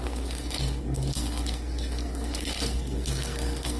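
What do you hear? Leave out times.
Hands squishing and kneading clear slime loaded with sequins, beads and glitter in a glass dish: a run of irregular sticky crackles, pops and crinkles, with occasional sharper clicks.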